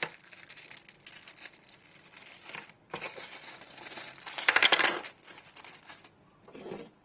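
Thin clear plastic bag crinkling and rustling in the hands as it is opened and round action-camera mounts are pulled out. There is a louder burst of crinkling about four and a half seconds in, then it dies away to a short soft sound near the end.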